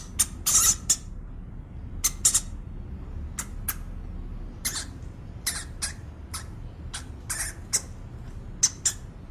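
Small rodent squeaking: about twenty short, high-pitched squeaks, some in quick pairs or clusters, with short gaps between.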